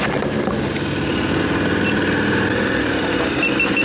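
Adventure motorcycle engine idling steadily, with a couple of sharp knocks in the first second. A quick run of high, evenly spaced beeps comes near the end.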